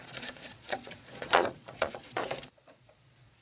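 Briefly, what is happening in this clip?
Repeated knocks of a hand tool striking wood. They are irregular and dense, some ringing, for about the first two-thirds.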